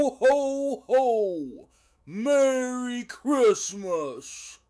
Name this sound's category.
Speech > Solo speech